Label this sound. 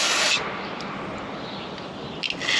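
aerosol spray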